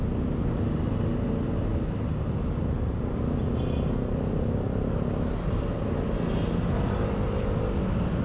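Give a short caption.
Motorcycle engine running under way through traffic, heard from the rider's seat, its pitch rising and falling a few times with the throttle over a steady low rumble.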